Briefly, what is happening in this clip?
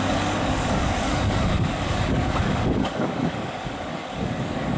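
Cross Country Voyager diesel multiple unit approaching and passing.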